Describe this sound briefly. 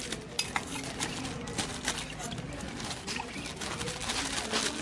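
Steel kitchen utensils clinking and scraping: a metal ladle stirring in a steel pot.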